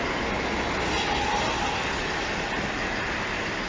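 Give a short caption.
Large diesel coach bus moving slowly past at close range.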